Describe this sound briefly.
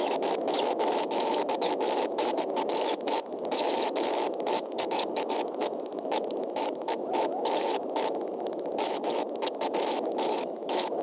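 Steady static-like hiss with frequent brief crackling dropouts, the live audio feed of an eagle nest camera.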